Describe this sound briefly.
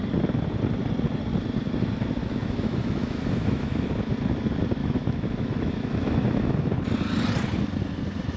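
Motorcycle engine running at road speed under a constant rush of wind and road noise.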